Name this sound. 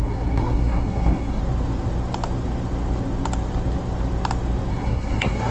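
computer clicks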